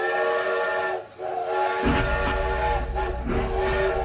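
Steam locomotive whistle sounding in long blasts with short breaks between them; about two seconds in, the low rumble of the moving train joins it.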